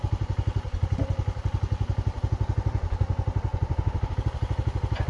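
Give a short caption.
Portable bandsaw mill's gasoline engine idling steadily.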